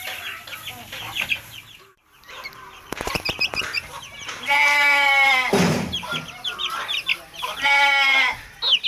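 Aseel chicks peeping in short high notes, one of them held in a boy's hands. Twice, about halfway through and again near the end, a longer, louder call from an adult farm animal sounds over the peeping.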